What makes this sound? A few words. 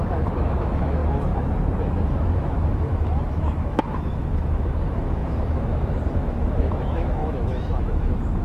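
tennis ball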